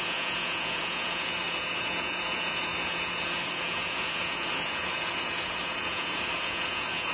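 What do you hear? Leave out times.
Dremel rotary tool running steadily with an even motor whine, spinning a disc and magnet on its bit.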